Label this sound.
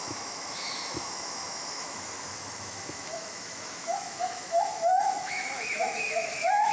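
insects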